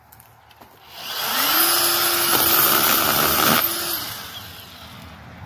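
Ryobi 18-volt brushless battery pruning chainsaw spinning up with a rising whine about half a second in, then running steadily as it cuts through a small branch. It winds down about three and a half seconds in.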